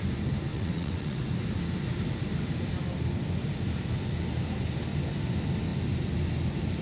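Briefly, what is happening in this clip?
Steady engine and airflow noise of a Boeing 757-200 airliner heard from inside the passenger cabin as it descends toward landing: an even, unbroken rush, heaviest in the low end.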